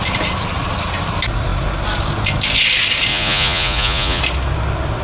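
Clams in their shells poured from a metal colander into a hot wok of chili paste, clattering and sizzling for about two seconds just past the middle. Before that, a few sharp clinks of metal spatulas against the wok over a steady sizzle.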